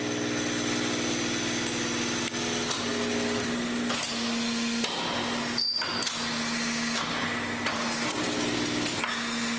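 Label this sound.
tube bender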